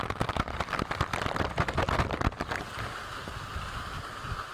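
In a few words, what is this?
waterfall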